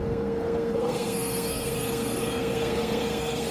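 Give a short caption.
Table saw with an 8-inch dado blade switched on.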